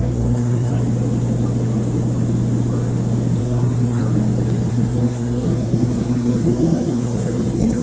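Steady hum and rushing of a fish store's many aquariums running together: filter and air pumps humming, with the water bubbling in the tanks.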